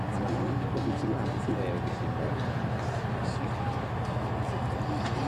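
Room tone in a conference hall: a steady low hum with faint, indistinct voices murmuring in the background.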